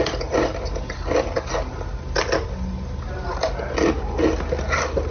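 Mouths crunching and chewing Takis rolled tortilla chips: faint, irregular crisp crunches, one or two a second.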